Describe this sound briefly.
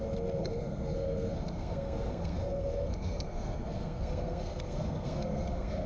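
Bicycle riding along a paved trail at about 12–14 mph: steady wind and tyre rumble on the camera's microphone.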